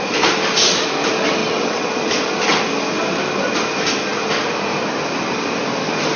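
Amusement ride machinery running with a steady whirring hum, broken by irregular sharp clicks and clunks, over the steady din of an indoor amusement hall.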